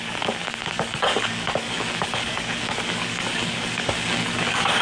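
Irregular crackle and scattered clicks over a steady hiss and low hum: surface noise of an old film soundtrack.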